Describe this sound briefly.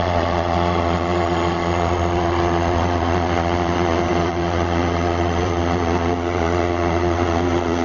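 1981 Steiger Panther III tractor's Cummins diesel engine running at a steady, even speed.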